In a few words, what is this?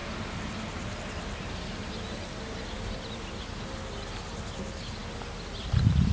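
birds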